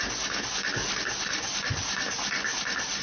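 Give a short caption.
Model single-cylinder steam engine running steadily on live steam, running nicely: a rapid, even beat of hissing exhaust puffs.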